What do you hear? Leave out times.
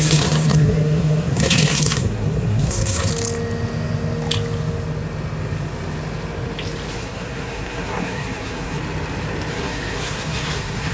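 Excavator's diesel engine running with a steady low hum while its bucket works in a pool of water and Orbeez.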